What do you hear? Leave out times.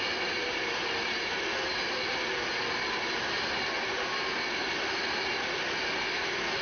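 Freightliner Class 66 diesel locomotive hauling an intermodal container train through the station. As it approaches there is a steady rumble with high ringing tones.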